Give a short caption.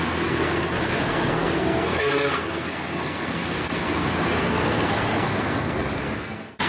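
Kubota combine harvester's diesel engine running steadily as the machine crawls on its tracks through deep mud in a rice field.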